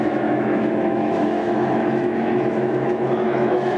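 Motorboat engine running steadily at a constant pitch.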